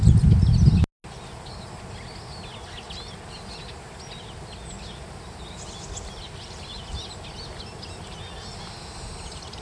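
Tits at a bird feeder, blue tits and great tits, giving many short, high chirping calls that overlap throughout. During the first second a loud low rumble lies under them and cuts off abruptly.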